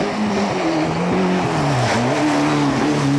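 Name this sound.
rally car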